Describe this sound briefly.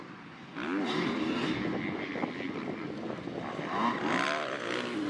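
Several motocross bikes' engines revving hard, their pitch rising and falling again and again as the riders work the throttle and shift gears.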